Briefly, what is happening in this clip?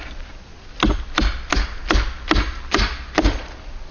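Small hatchet chopping a point onto a wooden stake held upright against a log.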